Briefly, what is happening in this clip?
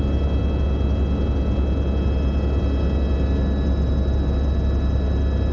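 Helicopter in flight heard from inside the cabin: a loud, steady low rotor drone with a constant high engine whine above it.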